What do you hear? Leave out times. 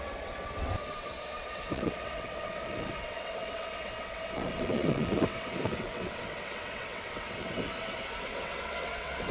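Class 66 diesel-electric freight locomotive passing close.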